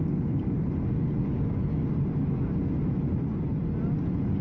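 Cabin noise inside a Boeing 737-800 on approach: the steady, loud roar of its CFM56-7B engines and the air rushing over the wing and extended flaps, with a faint steady hum.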